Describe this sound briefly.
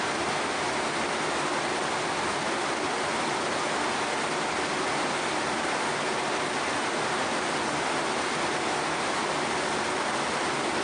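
Light rain falling steadily, a constant even hiss.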